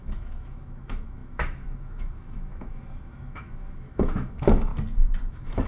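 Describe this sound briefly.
Light clicks and taps of trading cards being set down on sorted stacks.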